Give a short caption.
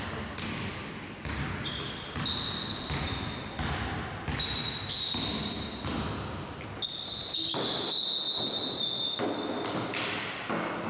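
Basketball game sounds on a sports-hall court: the ball bouncing, sneakers squeaking again and again in short high chirps, and players' voices calling out.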